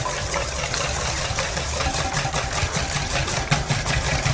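Whisk beating eggs into an oil-and-sugar cake mixture in a bowl: a steady, even run of quick strokes.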